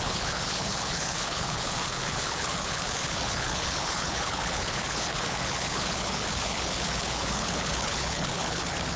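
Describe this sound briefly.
World-Class Fireworks 'Tree Fort' ground fountain burning, a steady rushing hiss as it sprays sparks up and out across the ground.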